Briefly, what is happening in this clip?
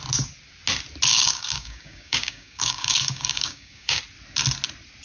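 M&M's candy-coated chocolates clicking and clattering as they are picked by hand out of a bowl and dropped into small plastic cups.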